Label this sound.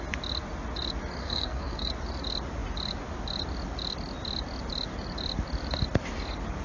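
cricket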